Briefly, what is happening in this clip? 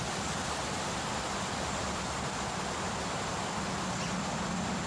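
Steady outdoor ambience: an even hiss of wind in the trees and insects.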